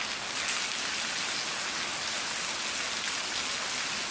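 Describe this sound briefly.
Steady rain falling on a wet concrete street and sidewalk: an even hiss with many small drop hits, unchanging in strength.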